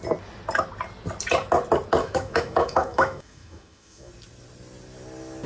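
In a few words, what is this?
pouring milk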